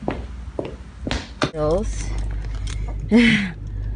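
A few light clicks and knocks, then from just under two seconds in a steady low rumble of a car engine idling, heard from inside the cabin, with two short snatches of voice over it.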